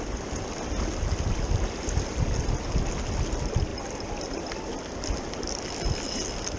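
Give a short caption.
Fast river water rushing.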